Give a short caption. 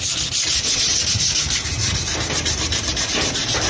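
Sandpaper rubbing back and forth by hand over the primed steel body shell of a Vespa Sprint, wet-sanding the primer in quick, even strokes.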